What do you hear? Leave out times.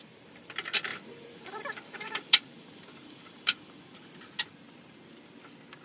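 Several sharp plastic clicks and snaps at irregular intervals as plastic push-in clips (Christmas-tree fasteners) are pressed through the AVS bug shield into the mounting holes along the hood's front lip.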